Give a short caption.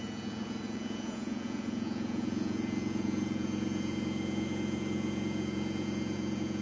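Samsung front-loading washing machine on a high-speed spin at 1350 rpm: a steady, loud machine hum and drone from the spinning drum and motor.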